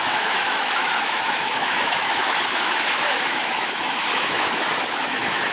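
Steady rushing hiss of a group of racing bicycles passing close by on asphalt: tyres and spinning wheels.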